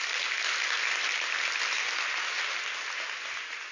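Audience applauding: dense, steady clapping that eases off near the end.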